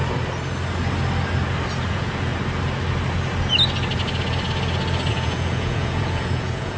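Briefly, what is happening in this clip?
Steady low rumble of motor-vehicle noise.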